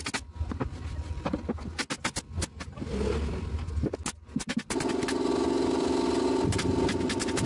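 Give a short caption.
Hammer knocks and sharp taps on plywood cabinet panels, scattered and irregular.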